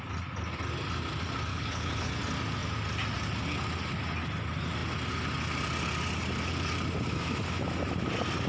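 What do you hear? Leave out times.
Small motorcycle engine running steadily during a ride, with road and wind noise, a low continuous hum and a thin steady whine on top.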